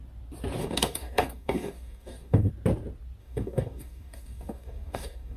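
Handling noises on a tabletop: a series of light knocks and rustles as a cardboard kit box and its contents are moved about, a few sharper knocks in the middle.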